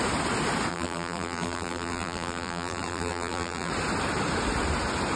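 Fast, shallow mountain stream below a waterfall, rushing over rocks with a steady, even rush of water.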